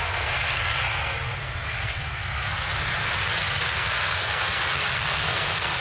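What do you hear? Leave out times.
Jet engines of a Boeing 787-8 airliner (Rolls-Royce Trent 1000 turbofans) during landing: a steady jet whine and rushing noise as it comes in over the runway and touches down on the wet surface.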